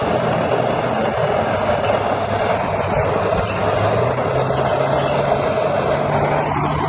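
Bernzomatic hand torch burning steadily, coming on suddenly just after the start, its flame played over the cut strand ends of a three-strand splice to melt and seal them.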